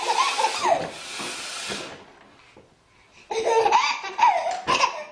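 A woman blowing her nose with a long, honking hiss for nearly three seconds, then after a second of quiet a baby bursting into a belly laugh.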